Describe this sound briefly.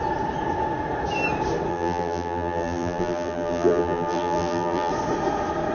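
Singapore MRT train running between stations, heard from inside the passenger car.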